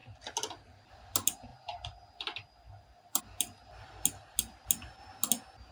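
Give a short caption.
Laptop keyboard keys and computer mouse buttons clicking in irregular runs, with fast flurries of clicks now and then.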